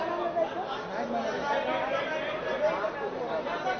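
Many voices talking and calling out over one another, a crowd's chatter with no single speaker standing out.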